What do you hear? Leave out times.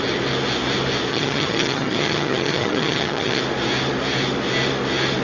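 Two silver bullet vibrators on one remote control, buzzing in pulsing modes.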